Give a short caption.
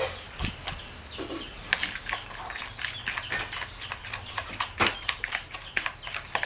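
A metal spoon tossing and scraping shredded salad in a plastic bowl, making rapid, irregular clicks and taps against the bowl.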